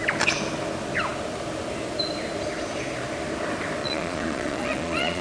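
Male superb lyrebird singing during its tail-fanned display: scattered short whistled sweeps and brief high piping notes, then a quick run of hooked notes near the end.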